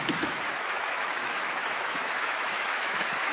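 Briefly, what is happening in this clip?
Studio audience applauding steadily.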